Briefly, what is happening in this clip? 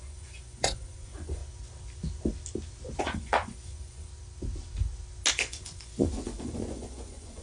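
Scattered light knocks and clicks over a steady low hum.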